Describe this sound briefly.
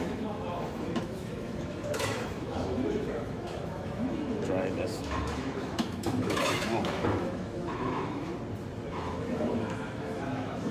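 Busy restaurant room sound: indistinct voices of other people and the clatter of dishes and serving utensils, with a few sharper knocks of crockery or metal.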